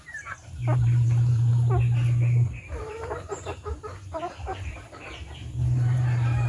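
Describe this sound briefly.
Flock of hens clucking in short, scattered calls as they feed.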